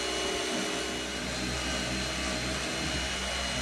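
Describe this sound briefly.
Stick vacuum cleaner running steadily, a constant motor whine over a rushing of air.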